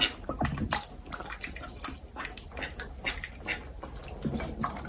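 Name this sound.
duck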